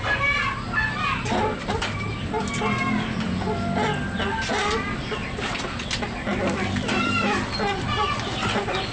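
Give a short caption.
Birds calling, with fowl-like clucking and many short gliding chirps, over a steady low hum.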